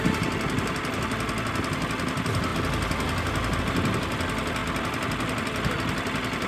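Small boat's engine running steadily with a fast, even beat.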